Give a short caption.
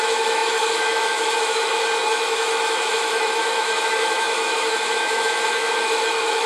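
Orville Redenbacher's hot-air popcorn popper running: its fan motor gives a steady whirring hum with a high whine, blowing hot air over the kernels before any have started to pop.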